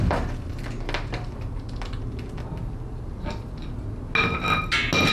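Floor jack being let down by its handle with faint clicks, then about four seconds in a sudden metal clank with a ringing creak as the truck's front suspension drops onto its coil-over shocks.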